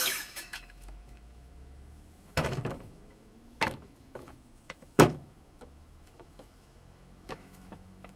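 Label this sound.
circular saw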